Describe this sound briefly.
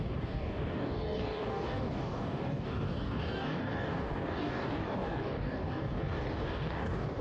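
Jet engines of an MD-10-30F, three General Electric CF6-50 turbofans, spooling up for the takeoff run.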